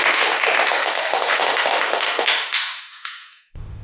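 Audience applauding, thinning and fading out about three seconds in, followed by a low steady hum.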